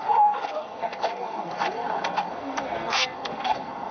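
Slow, uneven footsteps on the glass floor panels of a cliff walkway, heard as scattered short clicks and scuffs, the loudest about three seconds in, with faint voices in the background.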